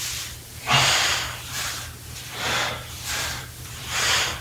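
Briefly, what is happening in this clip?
A man breathing hard from the exertion of fast bodyweight squats: quick, rhythmic breaths in and out.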